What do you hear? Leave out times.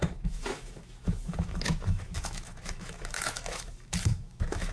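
Panini Prizm basketball card boxes being opened by hand: plastic wrap and packaging crinkling and tearing, with irregular cardboard knocks as the foil packs are taken out and set down.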